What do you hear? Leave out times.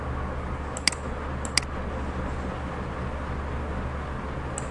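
Computer mouse clicks.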